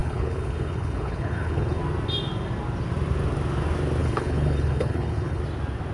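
Steady low rumble of street traffic, with two sharp clicks about half a second apart a little after the middle as a xiangqi move is played: a piece set down on the wooden board and the chess clock pressed.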